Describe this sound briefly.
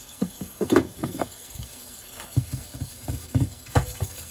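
Tap water running into a stainless steel sink while a plastic dryer filter housing is scrubbed with a brush, with repeated knocks and clatters of plastic.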